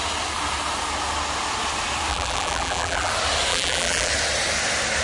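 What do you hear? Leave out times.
Snow foam cannon on an electric Gerni pressure washer spraying thick foam.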